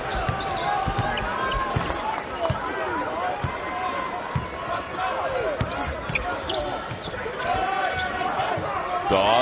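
Basketball being dribbled on a hardwood court, irregular dull thumps every second or so, over the steady murmur of a large arena crowd.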